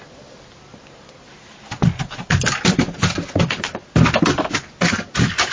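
A Lego Trevi Fountain model tumbling down carpeted stairs. Starting about one and a half seconds in, there is a rapid, irregular clatter of plastic bricks knocking against the steps as pieces break off.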